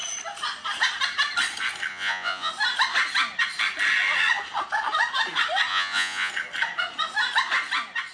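Rapid, choppy cackling, a dense run of short irregular cackles, that cuts off abruptly near the end.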